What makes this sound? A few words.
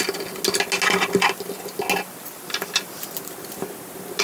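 plastic toy pieces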